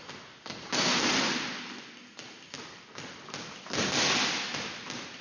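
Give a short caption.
Boxing gloves punching a Sting commercial-grade heavy bag: a steady patter of light punches.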